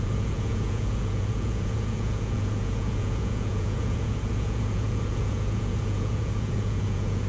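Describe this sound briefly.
Cessna light aircraft's piston engine and propeller droning steadily, heard inside the cabin.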